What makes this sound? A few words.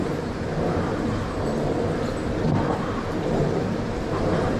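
skateboard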